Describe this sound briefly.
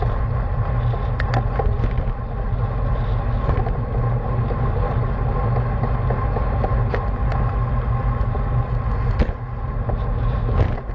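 Steady wind rush and road rumble on a camera riding with a road bicycle at race speed, heavy and low, with scattered sharp clicks throughout.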